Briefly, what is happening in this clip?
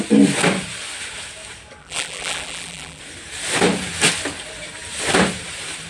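Paddy being threshed by hand: a bundle of rice stalks is swung down and struck against a slanted wooden plank to knock the grain loose.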